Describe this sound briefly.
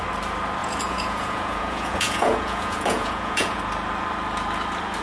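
Hard objects knocked and clattered as tools are picked up and handled.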